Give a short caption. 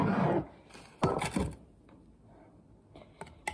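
Cookware and a spoon clattering as chili is moved from a pan into a pot.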